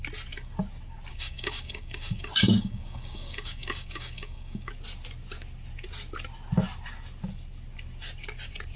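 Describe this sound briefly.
Short spurts of gun-cleaning solvent sprayed from a can onto a disassembled pistol frame, many quick sprays in runs, with light clicks of the polymer frame being handled and turned.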